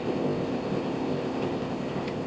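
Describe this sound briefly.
Jet airliner cabin noise heard from a window seat: the steady roar of the turbofan engines and rushing air, with a constant hum underneath.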